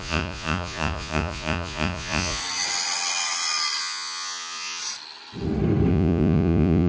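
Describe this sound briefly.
Blacksmith's forge fire burning with a steady rushing noise.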